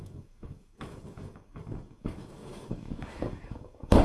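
Inflatable vinyl Puffy Paws wolf toy squeaking and creaking under paws squeezing and rubbing its skin, with irregular soft knocks. One much louder, brief noise comes near the end.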